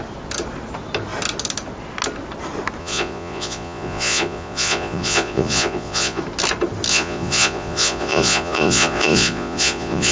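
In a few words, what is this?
ratchet spanner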